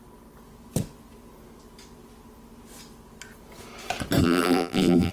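A man clears his throat twice in quick succession near the end, after a single sharp click about half a second in.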